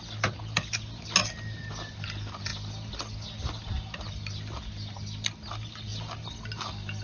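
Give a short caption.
A person chewing food, with chopsticks clicking against a bowl now and then.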